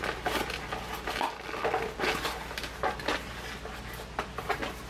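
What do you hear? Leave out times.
Toy packaging being handled and opened by hand: irregular rustling and clicking of plastic and cardboard.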